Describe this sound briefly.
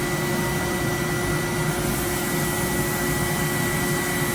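Plastics-processing machinery running with a steady mechanical drone and hum.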